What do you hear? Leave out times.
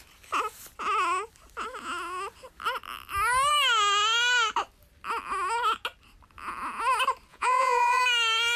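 Young infant crying in a series of wailing bouts with quiet gaps between them, each cry wavering up and down in pitch.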